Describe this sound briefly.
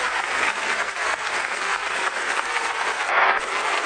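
Large concert-hall audience applauding steadily, many hands clapping at once in a dense, continuous patter.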